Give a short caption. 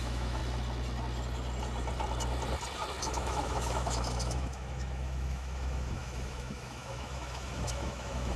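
Diesel engine of heavy earthmoving equipment running steadily.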